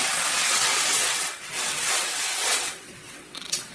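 A sponge scrubbing the burnt-on carbon crust of a metal baking tray, smeared with foamy cleaner, in a steady rasping rub. It breaks off briefly partway through, then continues for about three seconds and turns much quieter near the end.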